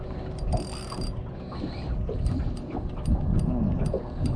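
Spinning reel being wound in with a hooked trevally on the line, its gears and handle making irregular mechanical clicks.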